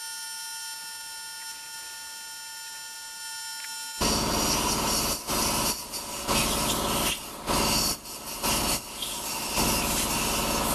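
Air die grinder with a metal-cutting bit whining steadily as it ports the exhaust ports of a GM 317 cylinder head. About four seconds in, it stops and compressed air from a blow gun hisses in a string of short blasts, clearing grinding debris from the head. Near the end a lower steady hum sets in: the shop air compressor running.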